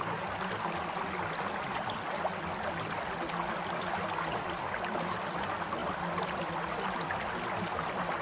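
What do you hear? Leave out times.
Steady running water, like a flowing stream, with no change in level, and a few faint low steady tones held underneath.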